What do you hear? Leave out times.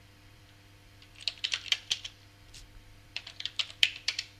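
Computer keyboard typing.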